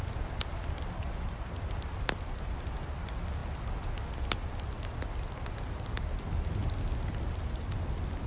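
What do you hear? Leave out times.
Wood campfire crackling, with sharp pops at irregular moments over a steady low rumble.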